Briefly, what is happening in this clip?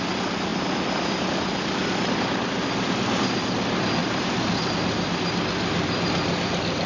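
Douglas DC-3 Dakota's twin radial piston engines and propellers running at taxi power, a steady continuous drone as the aircraft taxis.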